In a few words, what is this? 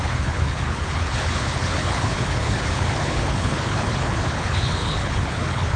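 ambient noise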